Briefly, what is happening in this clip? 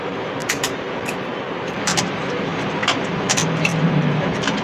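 Eggs being cracked open by hand and emptied into a stainless-steel mixer jar: scattered sharp clicks and shell cracks, about a dozen spread irregularly over a faint steady hiss.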